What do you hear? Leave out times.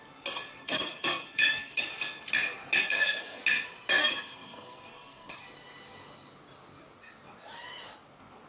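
Metal spoon and fork clinking and scraping against a plate as the last of the food is gathered up, in three runs of quick clinks separated by short pauses.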